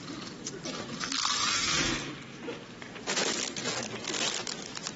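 A snack-chip bag crinkling as it is handled, in two bouts of about a second each: one a little over a second in, the other just after three seconds in.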